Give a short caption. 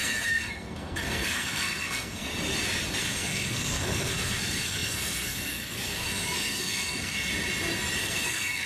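Union Pacific ballast hopper cars rolling past close by, wheels clattering on the rail with a heavy rumble.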